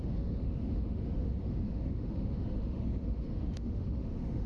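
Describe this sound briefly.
Airliner cabin noise: the steady low rumble of jet engines and rushing air, with a faint constant hum and no change throughout.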